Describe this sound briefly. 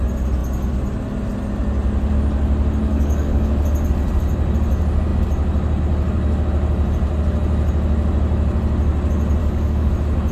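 Scania Omnicity bus's diesel engine and road noise, heard from inside the cabin as a steady low drone.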